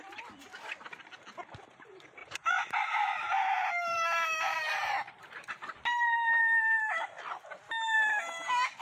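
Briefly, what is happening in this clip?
Several roosters crowing one after another, a dozen or so crows, some overlapping, with hens clucking in between.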